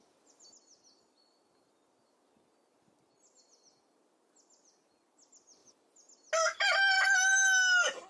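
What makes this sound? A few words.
rooster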